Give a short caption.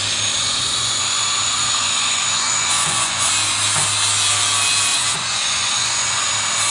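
Handheld angle grinder grinding bare steel on a pickup's fender, throwing sparks as it strips paint and rust. It runs continuously, its whine shifting in pitch several times as it is pressed into and lifted off the metal.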